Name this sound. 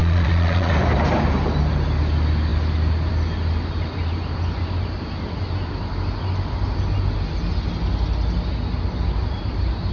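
vehicle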